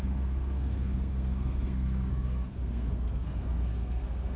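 Converted Ford Transit campervan driving slowly, heard from inside the cab: a steady low engine and road rumble that eases briefly about halfway through.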